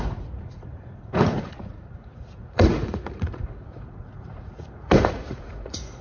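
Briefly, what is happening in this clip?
Axe chopping into a large wooden stump round: five sharp blows at uneven intervals.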